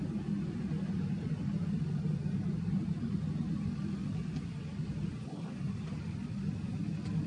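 Airbus A330-300's twin General Electric CF6-80 turbofans at climb power, heard from the ground as a steady low rumble while the jet climbs away after takeoff.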